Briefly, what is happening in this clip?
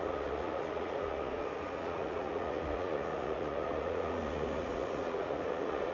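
Force Barber hair dryer running steadily, blowing air through its concentrator nozzle: a loud, even rush of air and motor whine.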